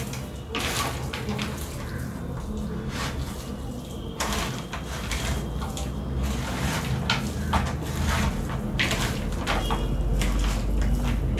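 A hand squishing and mixing marinated chicken pieces with fried onions in a plastic bowl: soft, irregular wet squelches.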